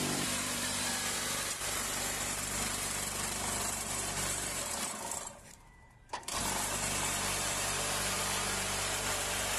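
Electric vibration motors of a cinder-block making machine running loud and steady with a hum, shaking the concrete in the mould to compact the blocks. About five and a half seconds in they are switched off and wind down, and less than a second later they start up again at full strength.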